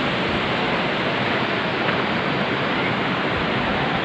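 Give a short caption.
Steady, even rush of water from a waterfall, with no change in level.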